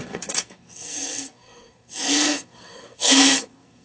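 A second of clicking, rustling handling noise, then three short hisses of spray or air, each about half a second long, the last the loudest.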